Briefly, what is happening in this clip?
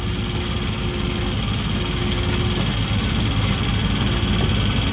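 Cosen C-320GNC horizontal bandsaw running after start-up, its blade feeding down onto an aluminium bar. The sound grows steadily louder.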